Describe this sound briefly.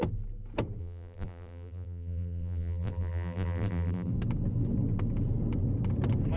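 Tow plane's piston engine at takeoff power and the rush and rumble of an aerotow takeoff roll, heard from inside a glider's closed canopy.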